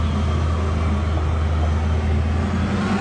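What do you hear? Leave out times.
Rat-rod pickup's engine running loudly as it rolls slowly past.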